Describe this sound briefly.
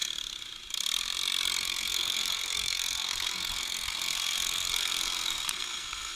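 A minibike's small single-cylinder engine runs hard close to the microphone, easing off and picking up again several times through the turns. Wind rumbles on the microphone at speed.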